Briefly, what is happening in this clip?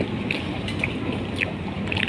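Low room noise with a few soft, scattered clicks and taps of a plastic cup and tableware on a table.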